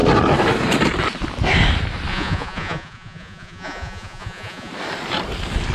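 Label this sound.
wind noise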